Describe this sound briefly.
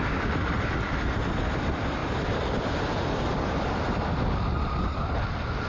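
Steady wind rush on the microphone and tyres rolling on asphalt as a gravity-powered speedtrike descends at speed.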